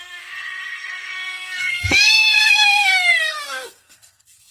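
Domestic cat yowling: a long, steady, low yowl, then a thump about two seconds in and a louder yowl that rises and falls before breaking off just before four seconds.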